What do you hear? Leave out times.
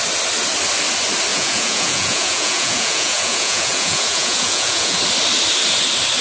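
Multi-tiered waterfall pouring down a rock face into a plunge pool: a steady, even rush of falling water.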